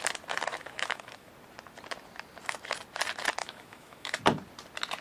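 Foil trading-card booster pack crinkling in the hands as it is worked open, in a run of irregular crackles, with one louder thump about three-quarters of the way through.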